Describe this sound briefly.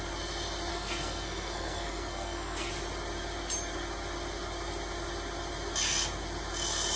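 A hand file rasps on wood in runs of scratchy strokes, over a steady low hum.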